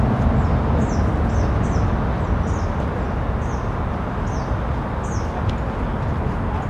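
A songbird calling over and over: short, high chirps that each slide down in pitch, a dozen or so at uneven intervals, over a steady background hiss.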